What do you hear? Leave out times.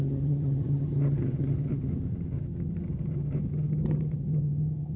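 Car engine running hard on a race track.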